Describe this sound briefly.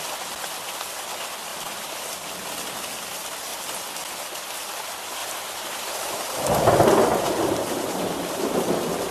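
Steady rain falling.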